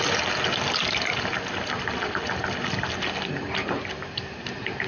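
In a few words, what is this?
sizzling pan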